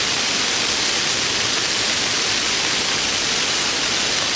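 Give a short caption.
Heavy rain pouring down steadily, an even hiss with no breaks or separate sounds.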